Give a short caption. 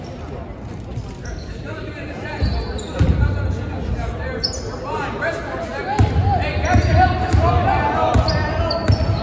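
Basketball bouncing on a hardwood gym floor during play, under shouting voices of players and spectators that echo in the large gym.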